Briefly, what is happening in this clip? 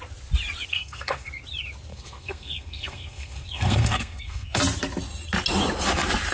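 A flock of young chickens clucking and peeping.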